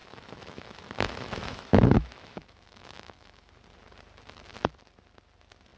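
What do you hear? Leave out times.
Hiss and crackle of an old film soundtrack.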